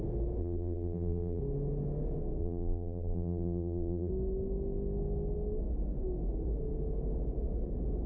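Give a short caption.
Mazda MX-5 RF's inline-four engine and tyre noise heard from inside the car while driving, the engine note climbing in pitch several times as it pulls through the gears.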